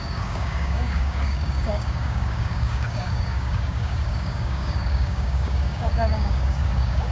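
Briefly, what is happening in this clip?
Crickets chirping at an even pace, a short high chirp repeating throughout, over a steady low wind rumble on the microphone.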